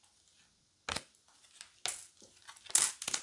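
Oracle cards being handled while sorting through a deck: a few short, separate rustles and snaps of card stock about a second apart, the loudest near the end.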